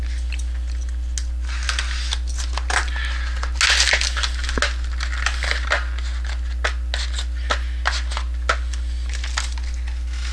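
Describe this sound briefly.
Card-pack wrappers and card packaging being handled: crinkling and tearing in short bursts, with scattered light clicks, over a steady low electrical hum.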